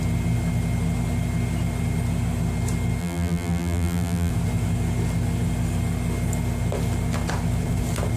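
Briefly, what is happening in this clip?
Steady low hum of a running household appliance or fan, with a few faint clicks from the plate as a meal is eaten by hand.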